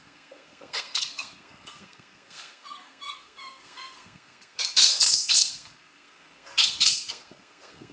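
Baby monkey crying: short, high squeaky whimpers and several shrill cries, each about half a second long, with pauses between them.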